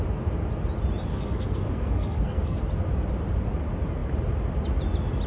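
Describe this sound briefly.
Small birds chirping off and on over a steady low rumble.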